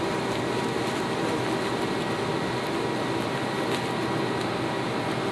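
Steady whir of an electric fan blowing air, with faint steady tones running through it.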